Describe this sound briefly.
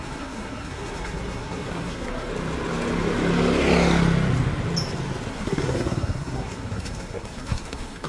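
Street ambience in a narrow lane: small motorcycle engines running.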